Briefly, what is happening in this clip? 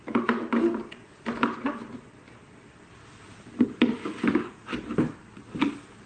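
Plastic and wooden marble-run pieces being set down and fitted onto toy blocks: several clusters of light knocks and clicks.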